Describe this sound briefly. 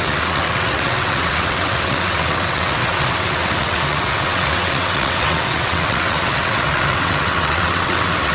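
Allis-Chalmers 200 tractor's diesel engine running steadily as it powers a New Idea square baler, a constant low drone under a wash of machine noise.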